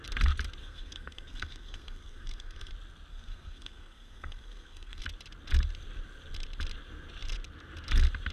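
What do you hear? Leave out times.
Downhill mountain bike ridden fast over a dirt trail: a steady rush of tyres and air with frame and chain rattling, broken by hard thumps as it lands off drops.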